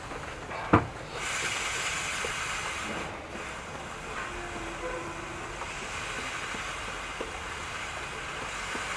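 Aerosol chain lube hissing as it is sprayed onto a motorcycle's rear drive chain while the wheel is turned by hand: a long spray with a brief break about three seconds in, stopping shortly before the end. A single sharp click about half a second in is the loudest sound.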